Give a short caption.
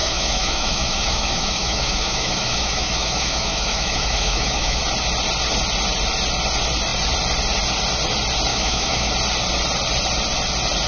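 Meat and onion frying in oil in a pan, a steady sizzle.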